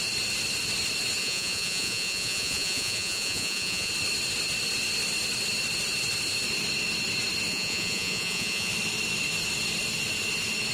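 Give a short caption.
Twin jet engines of an F-15E Strike Eagle running on the ground with a steady high-pitched whine over a hiss.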